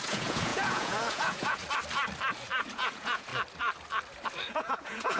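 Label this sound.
laughter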